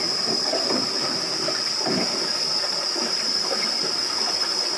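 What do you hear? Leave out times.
A steady, high-pitched buzz holding one pitch throughout, over faint, irregular background noise.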